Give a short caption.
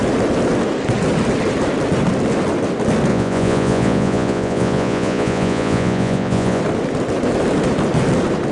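Firecrackers going off in a dense, continuous crackle of rapid bangs with no pause.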